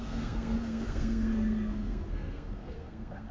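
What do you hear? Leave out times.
Road traffic on a city street.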